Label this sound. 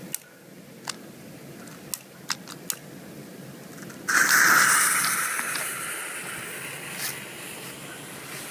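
smoke bomb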